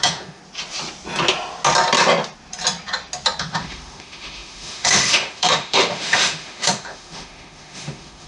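Metal spanner clinking and scraping on the nut and steel parts of an OZITO table saw's riving knife mount as it is adjusted, a string of sharp, irregular clicks that come thickest and loudest about halfway through.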